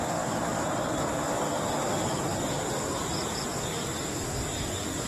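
Dusk insects chirring: a steady high-pitched trill with a pulsing chirp beneath it, over a wash of distant low noise that eases off about halfway through.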